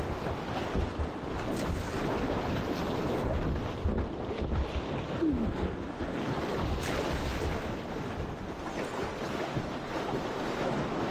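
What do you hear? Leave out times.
River rapids rushing and churning around a kayak's bow: a loud, steady wash of whitewater.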